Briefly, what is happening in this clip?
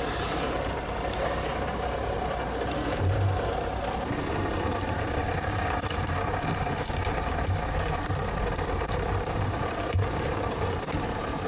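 Small scattered clicks and taps from hands working a two-part silicone rubber mold, over a faint steady hum.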